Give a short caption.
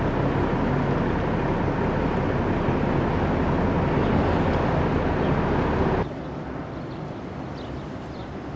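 Road traffic: a steady noise of passing cars and engines.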